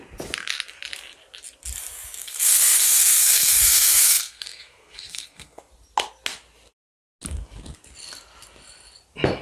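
Aerosol spray can spraying in one steady hiss of just under two seconds, about two and a half seconds in. A few light clicks and knocks follow.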